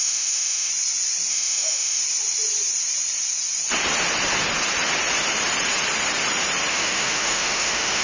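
A Prestige aluminium pressure cooker on a gas flame hisses steadily with escaping steam. About three and a half seconds in, its whistle weight lifts and steam rushes out in a loud, fuller whoosh. This is the cooker's whistle, the sign that it has reached full pressure.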